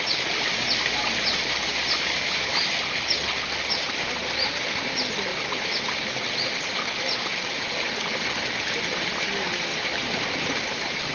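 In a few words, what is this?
outdoor ambience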